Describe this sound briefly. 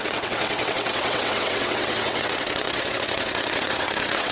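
Supercharged nitromethane V8 engines of Top Fuel drag cars running loud, in several segments that change abruptly.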